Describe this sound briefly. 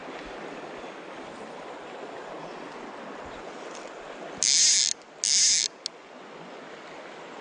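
River water flowing steadily.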